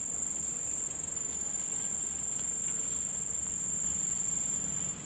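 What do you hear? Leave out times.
Steady high-pitched insect drone, typical of crickets or cicadas.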